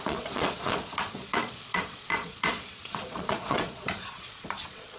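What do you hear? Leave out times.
A metal spoon stirring and scraping eggs and curry around a frying pan, with irregular clinks and scrapes against the pan over the sizzle of frying on high heat.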